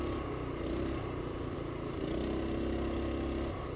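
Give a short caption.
Duromax 212cc single-cylinder engine on a mini bike running under way, pulling harder for two stretches and easing off in between.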